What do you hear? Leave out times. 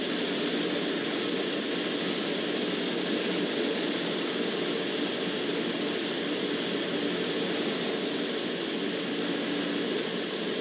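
Cockpit noise of a Van's RV-12 in flight: its Rotax 912 flat-four engine and propeller running steadily, mixed with airflow noise, as a constant drone with a thin steady high whine over it.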